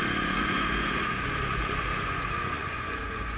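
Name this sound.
motorcycle engine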